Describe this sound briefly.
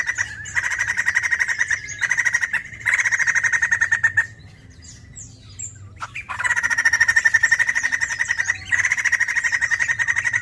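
White-crested laughingthrush singing in long, fast trilled phrases.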